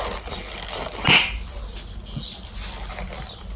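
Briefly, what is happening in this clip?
Latex gloves rustling as gloved hands rub and flex against each other.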